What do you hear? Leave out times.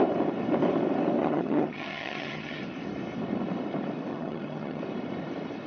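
Small harbour tug's diesel engine droning as it pushes through choppy water.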